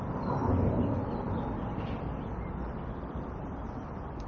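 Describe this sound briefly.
Wild birds chirping and singing over a steady outdoor background noise, with a low cooing in the first part.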